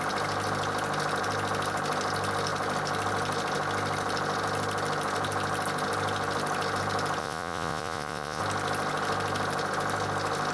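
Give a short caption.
Steady low mechanical hum of a small machine, with a slight regular wavering in its pitch.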